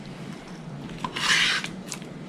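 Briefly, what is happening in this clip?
Chef's knife slicing a raw redfish fillet into strips on a plastic cutting board: a few short, faint scraping strokes of the blade through the flesh, with a couple of light taps of the blade on the board.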